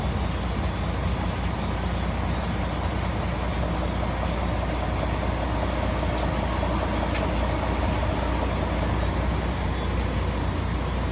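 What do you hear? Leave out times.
Heavy International dump truck's diesel engine idling steadily.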